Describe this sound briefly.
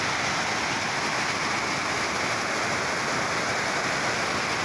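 Whitewater rapids of a swollen river rushing over rock ledges: a steady, even rush of water that does not change. The river is running high and swift after heavy rain.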